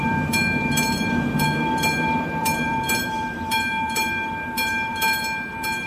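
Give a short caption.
Level-crossing warning bell at an AŽD 71 crossing, ringing in a quick, even rhythm while the red lights flash: the crossing is closed for an approaching train.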